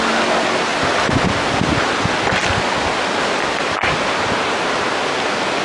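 Steady outdoor background noise of a quiet courtyard street, broken by a few soft thumps about a second in and short sharp clicks near the middle, the loudest about three and a half seconds in.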